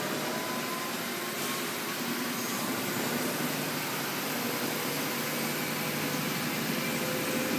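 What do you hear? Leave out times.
Industrial laundry machinery around a Milnor continuous batch washer running: a continuous loud mechanical din.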